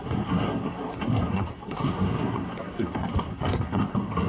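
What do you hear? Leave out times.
A plastic kayak being turned around on the water: paddle strokes and water sloshing.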